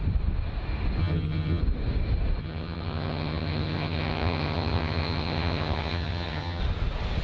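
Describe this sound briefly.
Airbus A400M's four turboprop engines and eight-bladed propellers running as it flies low past: a steady high whine over a rumbling roar.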